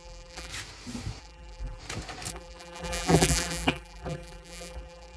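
Two kittens play-fighting in a cardboard box: scratchy scuffling and rustling of paws and bodies on the cardboard and blanket, with a louder thump and scuffle about three and a half seconds in.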